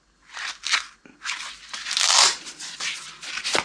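Handling noise as a Gerber multi-tool is taken out of its belt pouch: a run of rustling and scuffing sounds, the loudest a short harsh scrape about two seconds in, with a small click near the end.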